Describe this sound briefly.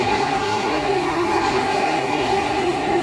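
Radio-controlled P-47 model's Evolution 35cc two-stroke gas engine running overhead in flight, a steady drone that holds its pitch.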